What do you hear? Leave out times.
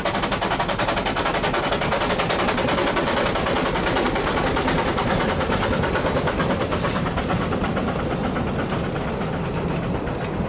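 Narrow-gauge steam locomotive working a passenger train past at speed, its fast exhaust beats growing louder as it approaches and passes.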